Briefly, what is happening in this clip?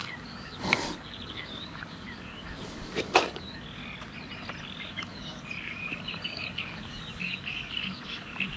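Small birds chirping and trilling steadily.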